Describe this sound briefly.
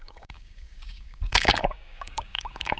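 Muffled sound from a camera held under the water: water sloshing and gurgling against it over a steady hum.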